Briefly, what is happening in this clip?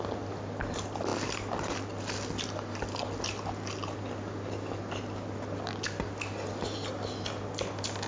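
Close-miked chewing and wet mouth sounds of eating rice with curry by hand, many short smacks and clicks, with fingers squishing and mixing rice on a steel plate. A steady low hum sits underneath.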